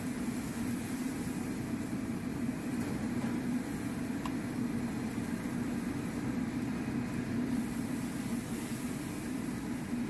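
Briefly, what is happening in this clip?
Commercial gas wok burner running on a high flame, a loud steady noise with no breaks.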